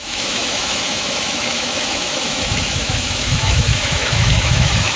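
Water spraying steadily from overhead shower nozzles onto a horse and splashing down, an even hiss. Low rumbling comes in over the second half.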